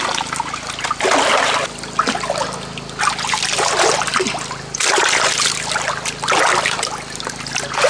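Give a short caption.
Shallow stream water splashing in irregular bursts as hands grope through it and legs wade, over a steady trickle of running water.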